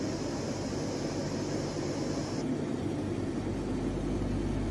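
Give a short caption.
Steady cabin drone of a Tu-95-family four-engine turboprop aircraft in flight: a loud, even hum with a few deep steady tones.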